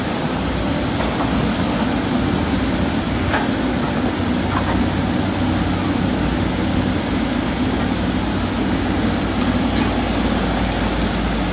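Sany hydraulic excavator's diesel engine running steadily under working load as it swings and digs, with a few faint knocks along the way.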